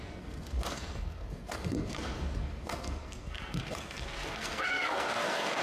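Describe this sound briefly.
Badminton rally.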